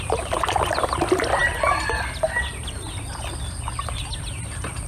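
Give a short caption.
Chickens clucking and a rooster crowing a few times, over small splashes and clicks of ducklings paddling and dabbling in a plastic basin of water, with a steady high hiss behind.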